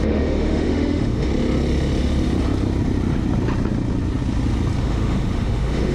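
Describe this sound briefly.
Off-road motorcycle engine running under load, its pitch rising and falling several times as the throttle is opened and closed over the terrain.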